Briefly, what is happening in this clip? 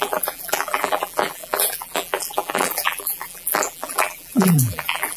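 Drizzle: scattered raindrops ticking and crackling irregularly close to the microphone.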